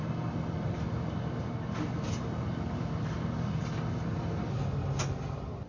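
A steady low mechanical hum with two faint clicks. It starts abruptly after a moment of dead silence and drops away shortly before the end.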